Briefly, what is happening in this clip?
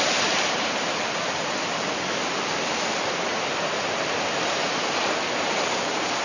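Heavy ocean surf breaking on rocks: a continuous rush of white water that swells louder and eases off as the waves come in.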